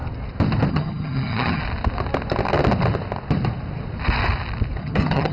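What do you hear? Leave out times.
Aerial firework shells bursting in a loud, continuous barrage.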